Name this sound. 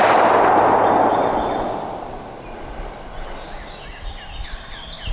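rifle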